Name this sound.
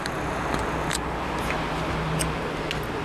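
gun lock parts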